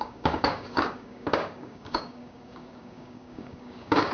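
Lead weights being lifted and set down, knocking against each other and the wood: a quick run of sharp clunks over the first two seconds, then one louder clunk near the end.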